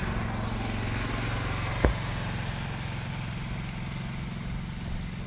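A motor engine running steadily, with one sharp knock about two seconds in.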